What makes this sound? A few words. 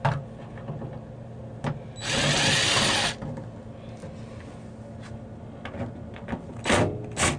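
cordless drill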